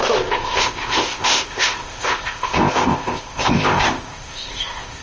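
Kitchen handling noises while a marinade is prepared: a quick run of clicks, knocks and scrapes, several a second, quieter after about four seconds.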